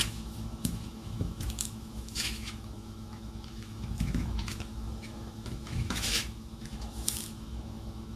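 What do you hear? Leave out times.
Diamond painting drill pen picking resin drills from a plastic tray and pressing them onto the canvas: scattered light clicks and ticks.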